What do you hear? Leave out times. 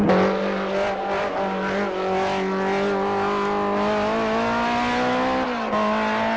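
BMW M3 race car's four-cylinder engine running hard at high revs.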